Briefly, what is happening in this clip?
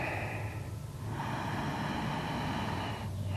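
A man's slow, deep yoga breathing.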